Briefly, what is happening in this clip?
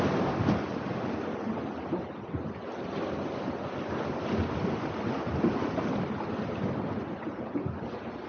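Sea waves washing and breaking against a rocky shore, a steady surf noise.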